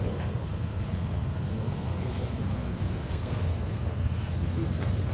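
A steady, high-pitched drone of insects over an even low rumble.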